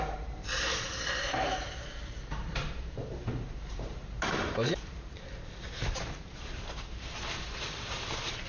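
Kitchen handling sounds: utensils and dishes clattering and scraping, with two sharp knocks about four and a half seconds in.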